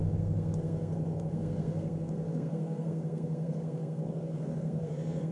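Microwave oven running off an inverter from lithium batteries: a steady low electrical hum while it heats a bowl of water, drawing about 1,300–1,400 watts.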